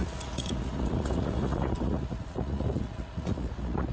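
Steady low rumble with wind buffeting the phone's microphone inside a helicopter cabin, under a faint steady whine. Voices murmur faintly now and then.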